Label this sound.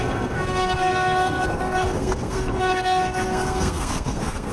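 train horn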